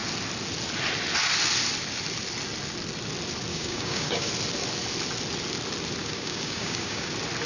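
Milkfish pieces cooking in sweet-and-sour sauce in an aluminium wok over a gas burner: steady sizzling while a metal spatula stirs, with a brief louder hiss about a second in.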